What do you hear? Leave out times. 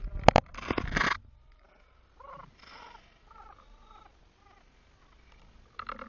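Seawater splashing and sloshing around a camera held at the sea surface, in several loud bursts.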